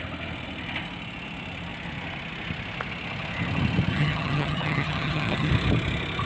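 A Maruti 800's small three-cylinder petrol engine runs at low revs as the car drives up close, getting louder from about halfway through.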